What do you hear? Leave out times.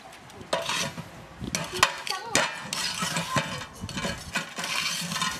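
Lumps of hot charcoal being set with metal tongs onto an aluminium pot lid.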